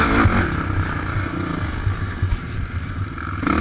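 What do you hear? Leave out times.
Sport ATV engine working hard, its note rising and falling again and again as the throttle is opened and closed through the trail's turns, with clatter and knocks from the machine over rough ground.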